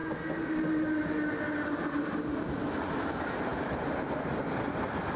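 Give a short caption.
Irish Rail 8100 class DART electric multiple unit approaching and passing close by. A falling whine sounds over a rising rumble as it nears.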